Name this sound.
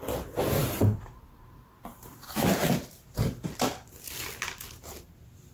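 packaging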